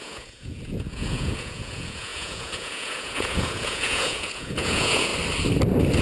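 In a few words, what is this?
skiing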